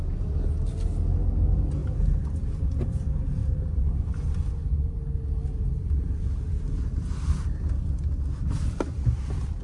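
Low, steady rumble of a car's engine and road noise heard from inside the cabin.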